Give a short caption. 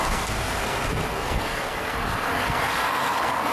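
Steady road and tyre noise inside a moving car.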